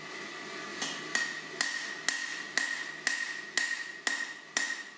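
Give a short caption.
Hand hammer striking a hot rivet on an anvil, peening it down to rivet forged steel parts together. A few scattered blows come first.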